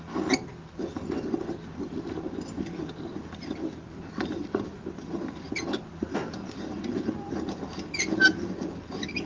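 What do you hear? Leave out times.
Steel orbiting scroll of a scroll compressor's scroll set being worked around by hand inside the fixed scroll: faint, continuous metal-on-metal scraping and rubbing, with scattered light clicks.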